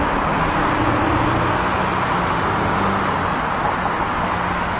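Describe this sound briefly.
Steady road traffic noise from cars and vans passing on a multi-lane road.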